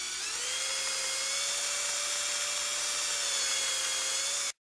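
Electric drill spinning a stick to stir grease and oil together in a grease tube: the motor whine rises in pitch as it spins up, then runs steady. It cuts off abruptly near the end.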